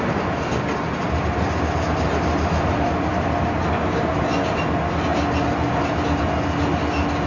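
Cab of a DB class 139 electric locomotive under way: a steady rumble of the train running on the rails, with a faint steady hum joining in about a second in.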